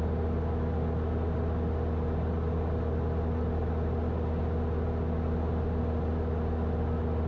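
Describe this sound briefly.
Grumman AA-5's single piston engine and propeller droning steadily from inside the cabin, at an even, unchanging power setting while the aircraft descends on final approach.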